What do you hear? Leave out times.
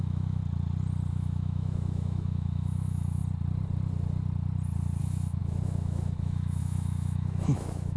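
Yamaha Tracer 900 GT's three-cylinder engine idling steadily while the bike stands still.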